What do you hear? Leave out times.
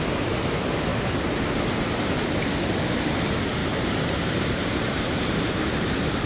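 Rushing water of a mountain stream: a steady, even noise that does not change.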